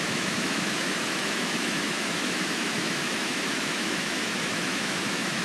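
Heavy rain pouring down, a steady, even hiss.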